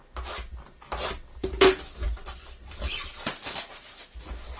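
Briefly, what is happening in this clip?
Gloved hands handling a cardboard trading-card blaster box, with irregular rustling, rubbing and light knocks as it is picked up and turned over.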